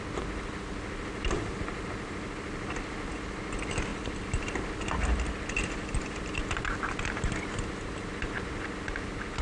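Metal clicks and rattles of a heavy power-cable plug and its chained cover cap being handled and fitted to a gun's cable junction box, with one sharp click about a second in and a run of small irregular clicks after, over a steady hiss.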